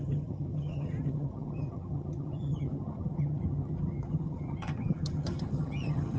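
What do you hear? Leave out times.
Outdoor waterside ambience.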